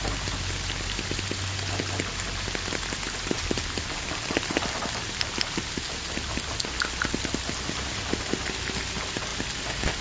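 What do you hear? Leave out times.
Steady rain: a constant hiss with many single drops heard as distinct clicks, a few of them louder than the rest.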